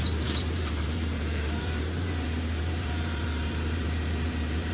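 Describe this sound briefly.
Radio-controlled scale model Cat 320D L excavator working in sand: a steady low motor hum, with a whine that shifts in pitch as the arm and bucket move.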